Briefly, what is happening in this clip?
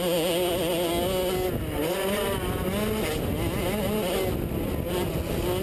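Small motocross bike's engine heard up close from the rider's helmet, revving hard and repeatedly rising and falling in pitch as it accelerates, shifts and backs off through the turns of a race.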